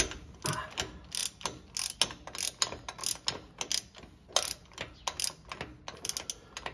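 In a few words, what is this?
ratchet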